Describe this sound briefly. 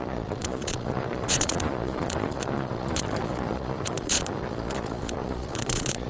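Wind buffeting the microphone of a bicycle-mounted camera while riding, over a steady road rumble, with frequent short, sharp clicks and rattles.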